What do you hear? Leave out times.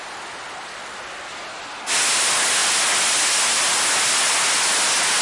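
F/A-18 Super Hornet jet engines running on a carrier flight deck: a steady, loud rush of turbine noise.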